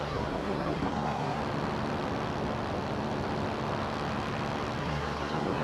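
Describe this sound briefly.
CGS Hawk ultralight's engine and propeller running steadily at cruise in flight, a constant drone under a heavy rush of wind noise.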